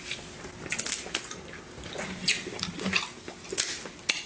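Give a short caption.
Close-miked eating of crab legs: shells crackling and snapping as meat is pulled out, with wet chewing and mouth sounds, in irregular clicks.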